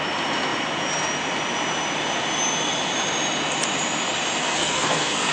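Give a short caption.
Jet engines of a taxiing Airbus A330-200 at idle thrust: a steady rushing whine with several steady high tones.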